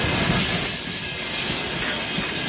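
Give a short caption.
Loaded freight train of dump cars rolling past close by: steel wheels clattering over the rails with a hissing rush and a thin, high wheel squeal that comes and goes.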